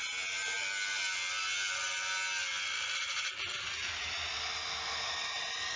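Electric angle grinder with a cutting disc cutting into the sheet-metal muffler box that holds a motorcycle's catalytic converter, giving a loud, steady high-pitched grinding hiss. There is a short break in the cut about halfway through as the disc is lifted off the metal.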